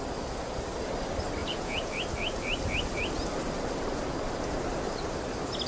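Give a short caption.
Open-field ambience: a steady rush of outdoor noise with small birds chirping at intervals, several calls being quick trills of five or six notes, and a faint steady high tone behind.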